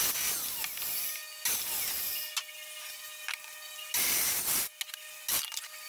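Sliding mitre saw cutting through a wooden board in three loud bursts of about a second each, then a shorter fourth one near the end, with clicks and knocks from the saw and wood in between.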